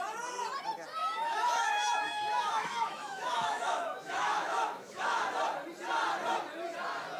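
A crowd of fans shouting all at once, many voices overlapping, the noise swelling and dipping in waves.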